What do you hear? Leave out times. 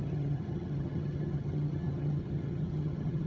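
Boeing 777-200ER cabin noise heard beside the wing, its GE90 turbofan running steadily at climb power: a loud, even rumble with a few constant tones over it.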